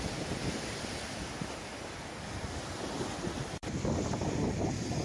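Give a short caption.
Low surf breaking and washing up a sandy shore, with wind buffeting the microphone.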